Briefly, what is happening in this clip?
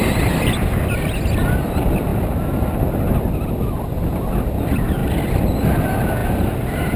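Wind from a paraglider's forward flight buffeting the camera microphone: a steady, loud low rumble of rushing air.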